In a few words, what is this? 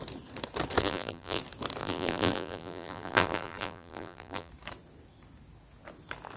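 mushroom picking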